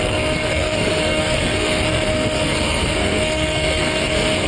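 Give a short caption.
Electric motor and propeller of a Skywalker FPV model plane in flight, heard from the onboard GoPro: a steady hum with a higher tone over a rush of air.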